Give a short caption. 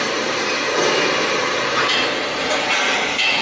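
Mechanical clatter from a museum exhibit's sound track.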